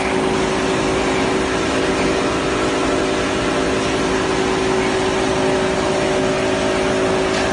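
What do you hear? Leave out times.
BSGH BS-N125 dry copper wire granulator running: crusher, conveyor and separator motors make a steady mechanical hum with several steady tones.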